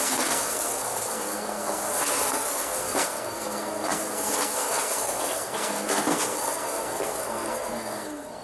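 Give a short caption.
Upright vacuum cleaner running with a steady high whine, pushed back and forth over a rug.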